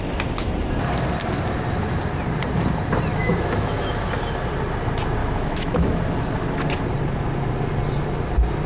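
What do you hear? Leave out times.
Car tyres rolling over and crushing plastic cups of liquid and a plastic drink bottle: sharp crackles and pops of breaking plastic over steady tyre and car noise, in several separate takes that cut in and out abruptly.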